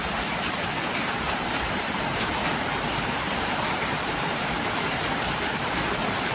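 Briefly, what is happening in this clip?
Heavy rain falling steadily, with runoff streaming off a roof edge and splashing onto potted plants and the wet road.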